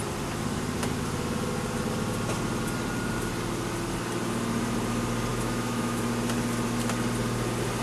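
Volvo VM truck's diesel engine running at a steady drone inside the cab while driving, with a few faint clicks and rattles.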